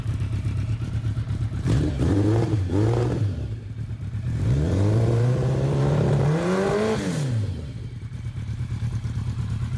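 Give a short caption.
1987 Yamaha FZR1000's inline-four engine idling and being revved.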